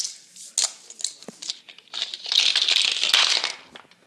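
Small plastic toy cars and track pieces being handled: a few sharp clicks, then about a second and a half of dense rattling and rustling starting about two seconds in.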